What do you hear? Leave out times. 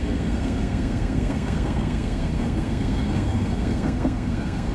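Norfolk Southern freight train's covered hopper cars rolling past: a steady rumble of steel wheels on rail.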